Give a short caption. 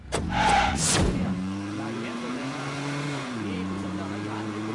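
A Tata police jeep's engine pulls away and accelerates, its pitch climbing steadily.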